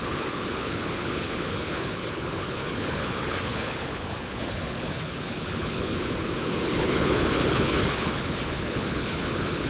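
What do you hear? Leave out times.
Ocean surf breaking on a beach.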